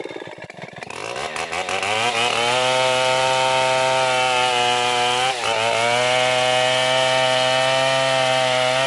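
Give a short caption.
Two-stroke chainsaw cutting into the trunk of a damar tree.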